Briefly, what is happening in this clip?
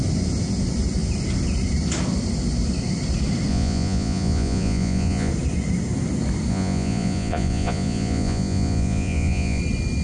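Insects chirping over a low steady rumble beside a standing freight train.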